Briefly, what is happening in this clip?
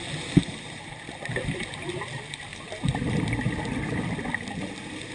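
Scuba regulator exhaust bubbles from a diver's breathing.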